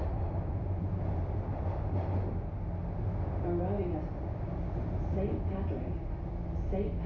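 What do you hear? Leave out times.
Interior of a Toronto Rocket subway car running through the tunnel: a continuous rumble of wheels on rail with a steady low hum.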